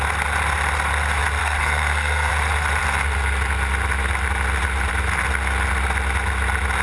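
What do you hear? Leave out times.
Desert Aircraft DA-150 twin-cylinder two-stroke gas engine of a large-scale model aerobatic plane running in flight, heard close up with wind rushing over the microphone.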